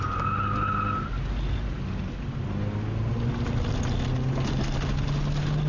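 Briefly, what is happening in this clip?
Subaru Impreza's flat-four engine heard from inside the cabin, revving up and falling back over and over as it is driven hard through the gears, with knocks and rattles throughout.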